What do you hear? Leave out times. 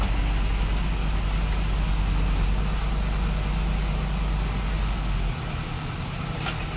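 Diesel engines of JCB 3DX and 2DX backhoe loaders running steadily while digging.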